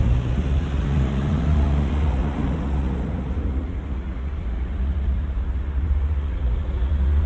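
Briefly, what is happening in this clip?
A car passing on a city street.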